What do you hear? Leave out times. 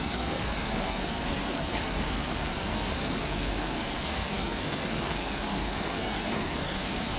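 Man-made waterfall: water pouring down several tiers of artificial rock and splashing into a pond, a steady rushing noise.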